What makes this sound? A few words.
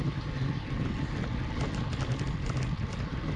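wind noise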